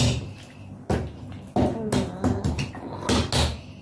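A hand slapping the lid of a plastic tub, five sharp pats at uneven spacing, two of them in quick succession a little past the middle.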